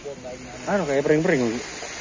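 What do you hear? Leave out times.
A man's voice speaking briefly over a steady hiss of background noise.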